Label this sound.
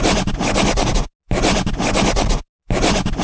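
noise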